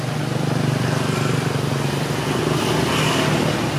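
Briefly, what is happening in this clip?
Engine of a motor vehicle running steadily, growing gradually louder.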